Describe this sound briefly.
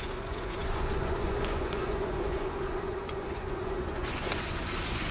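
Wind rushing over the microphone with a steady motor whine underneath while riding the oraimo Monster 100 e-bike, whose motor is rated at 350 watts.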